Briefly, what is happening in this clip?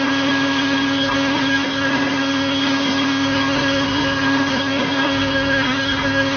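Shop vacuum switched on and running steadily with a constant motor whine, sucking sand out from around a truck's frame rail.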